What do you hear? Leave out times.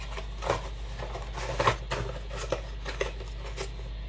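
Paper packaging and a cardboard box being handled and unpacked, with tissue paper crinkling and rustling in scattered short clicks and scrapes.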